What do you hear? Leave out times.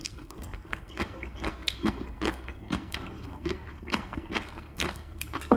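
People eating noodles and dumplings: chewing and small clicks of chopsticks and dishes throughout.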